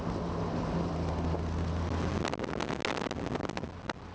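Triumph sports car's engine running steadily under way, heard from inside the car. About two and a half seconds in the engine drops off, and a quick run of sharp clicks and knocks follows.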